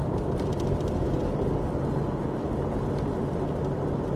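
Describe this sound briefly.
A Jeep driving steadily along a gravel road.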